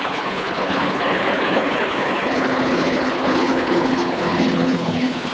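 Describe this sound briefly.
Cars driving slowly along a flooded road: a steady wash of tyres swishing through water, with engines running.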